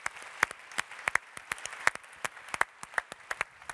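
Audience applauding, with sharp individual claps standing out over a steady patter of clapping.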